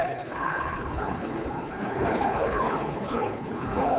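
Several voices calling out and chattering, with one loud drawn-out shout right at the start.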